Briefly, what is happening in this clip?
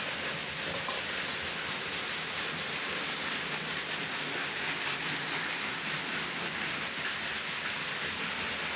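Model trains running on the layout's track: a steady hiss of wheels and motors, with a few light clicks.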